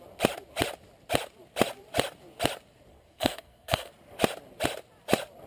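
Footsteps crunching on dry fallen leaves on a forest floor, a steady walking pace of about two steps a second, with a short break about two and a half seconds in.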